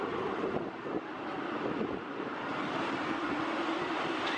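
A Texas Tornado roller coaster train, one of its PTC trains, running on the steel track: a steady rolling roar with a tone that slowly falls in pitch. A higher tone rises near the end.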